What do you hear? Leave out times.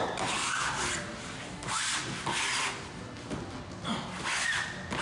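Hands and a plastic wallpaper smoother rubbing and sliding a wallpaper mural panel against the wall while its pattern is matched at the seam. About ten irregular rubbing strokes.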